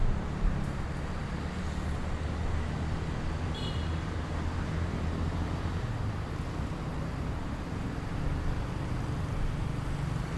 Cra., Medellín, Belén, Medellín, Antioquia, Colombia - Parqueadero de noche
Los grillos con los carros son los sonidos mas permanetes, en este de brea y saflato mojados por la lluvia, por lo cual se siente mucha calama en la compocion.